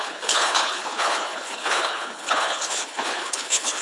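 Horse cantering on sand arena footing: faint, regular stride beats, about one stride every two-thirds of a second.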